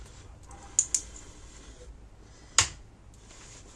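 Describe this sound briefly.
A few sharp clicks and light taps on a desktop over faint room noise, as a small wired capacitor circuit is handled.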